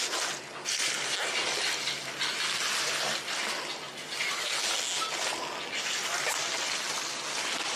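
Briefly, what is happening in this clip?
Slime being mixed and worked by hand: sticky, wet sounds that come and go in waves, with scattered sharp clicks and pops.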